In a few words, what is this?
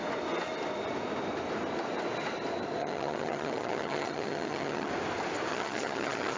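subway train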